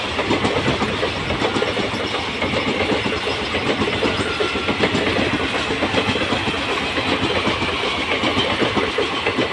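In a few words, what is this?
passenger train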